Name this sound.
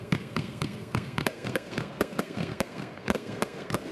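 firework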